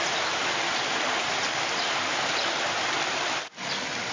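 Steady rushing hiss of river water, with a brief dropout near the end.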